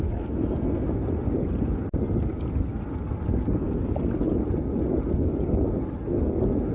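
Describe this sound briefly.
Wind buffeting the microphone over water lapping around a small inflatable boat at sea.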